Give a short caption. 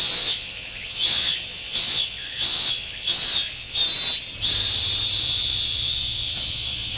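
A chorus of cicadas droning high and steady.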